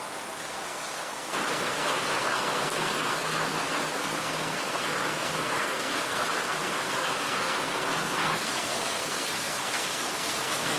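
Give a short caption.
Steady rain falling on pavement and roofs.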